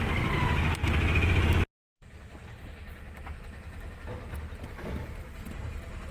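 Traffic and vehicle engine noise for about two seconds, then it cuts off suddenly. After that comes a much quieter steady background with a few light clicks.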